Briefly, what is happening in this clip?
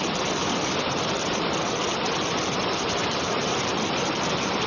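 Steady rain falling: an even hiss with no single drops or splashes standing out.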